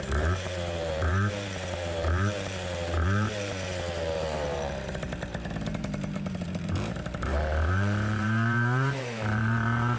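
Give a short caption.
Small two-stroke moped engine running and being revved over and over.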